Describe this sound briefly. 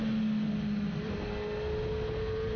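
A 2007 Yamaha R6 race bike's inline-four engine heard onboard at speed in fourth gear, holding a steady note that climbs slowly.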